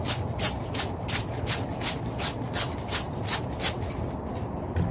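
Cloth wiping back and forth over a car's painted door panel, a swish with each stroke at about three strokes a second, stopping about four seconds in, over a steady low hum.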